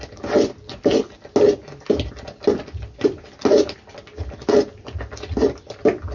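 A long metal spatula stirring thick semolina upma in a metal kadai, scraping and squelching against the pan in even strokes about twice a second.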